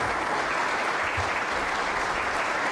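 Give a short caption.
A roomful of people applauding.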